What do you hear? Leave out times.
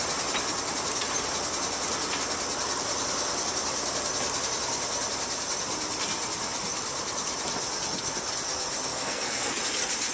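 British Rail Class 03 diesel shunter, with its Gardner eight-cylinder engine, running steadily along the track while in motion. Occasional wheel clicks over rail joints sound through the steady running noise.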